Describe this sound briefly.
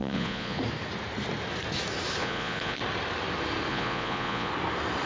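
Footfalls on wooden railway sleepers.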